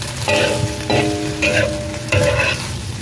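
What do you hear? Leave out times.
Metal spatula scraping and knocking against a wok, stirring and tossing vegetables over a steady sizzle.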